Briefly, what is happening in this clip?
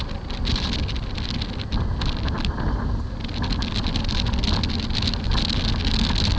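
Motorcycle riding noise.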